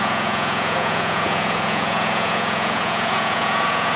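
Small ride-on garden tractor's engine running steadily as the tractor drives along.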